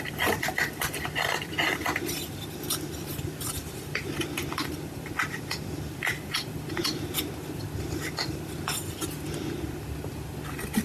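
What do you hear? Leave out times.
Whittling knife slicing shavings off a small wood carving.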